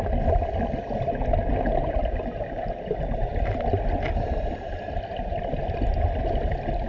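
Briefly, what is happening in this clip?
Muffled underwater rumble picked up through a submerged camera housing, with the gurgle of divers' air bubbles rising around it.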